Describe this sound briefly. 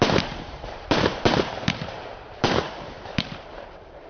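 Pangu Fireworks Pyro Spirits firework cake firing shot after shot.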